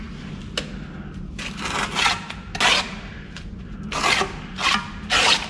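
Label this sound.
trowel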